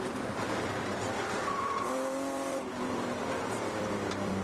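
In-car sound of a BMW E36 rally car driven hard, its engine running at high revs under loud tyre and road noise as it takes the bends. The engine note rises and falls once about halfway through.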